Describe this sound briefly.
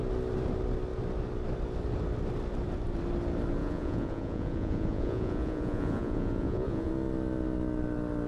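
160 cc single-cylinder motorcycle engine running at a steady cruising speed under a heavy rush of wind noise.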